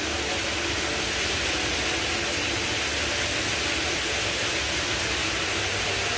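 The Rain Vortex, the indoor waterfall at Jewel Changi Airport, pouring down in a steady, unbroken rush of falling water.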